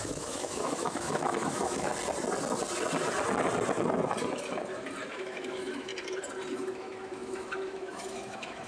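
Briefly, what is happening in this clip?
Inside the cab of a 1941 Chevrolet G7113 tractor unit under way, its 4.8-litre straight-six petrol engine running under load with road noise and cab rattles.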